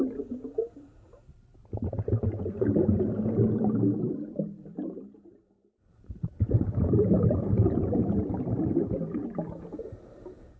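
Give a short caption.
A snorkeller breathing through a snorkel, heard muffled from underwater.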